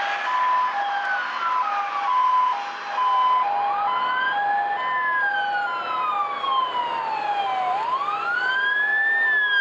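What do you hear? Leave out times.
Fire engines' sirens and two-tone horns on an emergency run.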